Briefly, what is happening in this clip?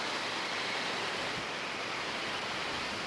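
Small surf breaking and washing up the sand in a steady rush.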